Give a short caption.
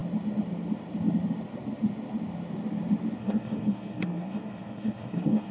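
A few sharp metallic clicks as pliers and a soldering iron tip work the DC power jack loose from a laptop motherboard during desoldering, over a steady low hum.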